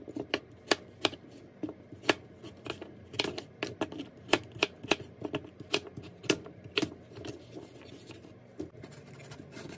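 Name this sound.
knife chopping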